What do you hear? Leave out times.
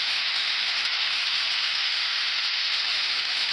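Peppercorn A1 Pacific steam locomotive Tornado starting a train away, with a loud, steady hiss of steam blowing from its open cylinder drain cocks.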